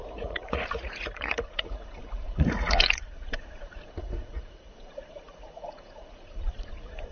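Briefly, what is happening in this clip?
River water heard from inside a submerged camera housing.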